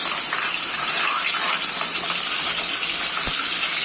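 Ginger-garlic paste sizzling in hot oil in a pan: a steady frying hiss, with a couple of sharp clicks near the end.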